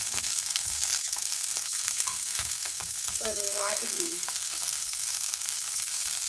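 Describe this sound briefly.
Diced red capsicum sizzling steadily in hot oil in a non-stick frying pan, stirred with a wooden spatula.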